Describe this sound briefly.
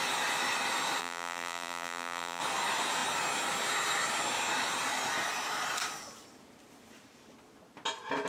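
Heat gun blowing hot air over a wet acrylic pour painting.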